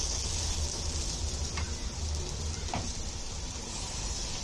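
Oil sizzling steadily under a paratha frying in a nonstick pan, with two light taps of a utensil on the pan about two and three seconds in.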